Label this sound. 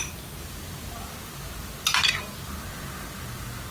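spoon and glass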